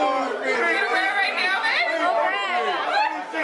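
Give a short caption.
Several people talking over one another around a table: steady, lively group chatter.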